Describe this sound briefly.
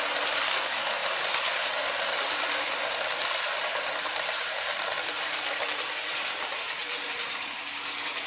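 KATO N-scale model trains running on the layout's track: a steady fine clicking and rattling of wheels on rail, with a faint motor hum that comes and goes.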